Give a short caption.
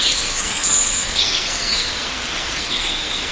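Small birds chirping in many quick, high, repeated calls, faint against a light background hiss.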